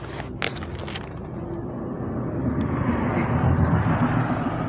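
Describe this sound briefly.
Phone handling noise.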